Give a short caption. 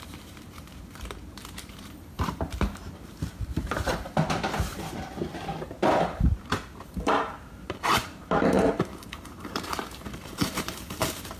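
Cardboard trading-card boxes being torn open and the foil card packs inside pulled out.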